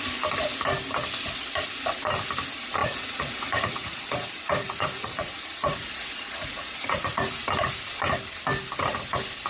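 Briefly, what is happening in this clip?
Chopped green onion and minced garlic sizzling in a wok, stirred with a wooden spatula that scrapes and knocks against the pan many times. The knocks come thick and fast late on.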